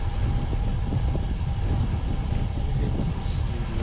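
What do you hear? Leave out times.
Wind rumble and road noise on the microphone of a moving bicycle, a heavy, steady low rumble with a faint steady whine above it.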